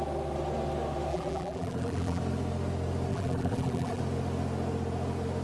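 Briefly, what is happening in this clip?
A motorboat's engine running steadily under way.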